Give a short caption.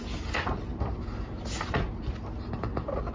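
Pages of a hardcover children's picture storybook turned one after another by hand: paper rustling and flapping, with sharp snaps as pages flip over and land, at an uneven pace with short pauses.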